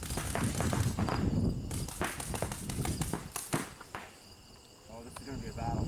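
Paintball markers firing in rapid strings of sharp pops. The shots come thickly for about four seconds, then thin out into a quieter stretch.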